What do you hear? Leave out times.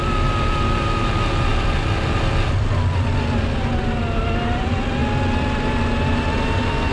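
RC4WD Desert Runner 1/10 scale RC truck's motor and gears whining at a steady pitch over a low rumble.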